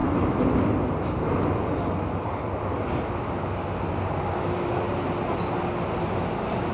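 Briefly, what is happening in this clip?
MTR M-Train electric multiple unit running, heard from inside the car: a steady rumble of wheels on track with a low hum.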